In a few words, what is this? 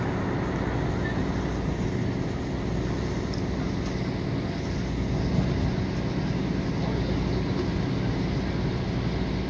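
small engine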